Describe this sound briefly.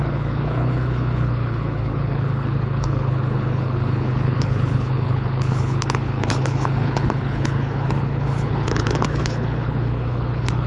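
A vehicle engine running steadily, a constant low hum.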